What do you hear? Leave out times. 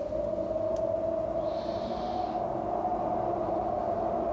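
A steady, slightly wavering low drone holds throughout.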